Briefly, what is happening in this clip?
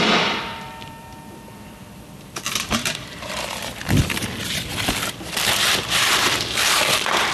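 A vacuum pump's motor winding down.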